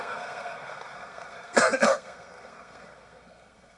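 Large audience laughing, the laughter dying away over a few seconds. A short cough about two seconds in.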